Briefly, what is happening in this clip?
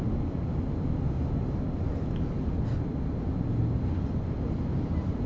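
Steady low rumbling noise with no speech in it, even throughout.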